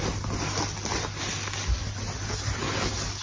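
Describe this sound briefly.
Plastic bubble wrap rustling and crinkling as it is pulled off and unwrapped by hand.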